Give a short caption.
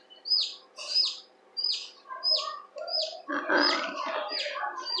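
Newly pipped leghorn chick peeping from inside its partly opened egg.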